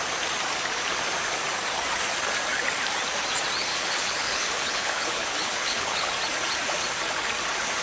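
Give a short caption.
Shallow stream babbling steadily as water ripples over a gravel bed and around a snag of debris, with a few faint, short high chirps above it.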